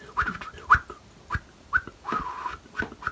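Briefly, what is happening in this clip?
A person whistling an imitation of birdsong.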